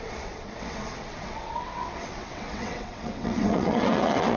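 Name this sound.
matches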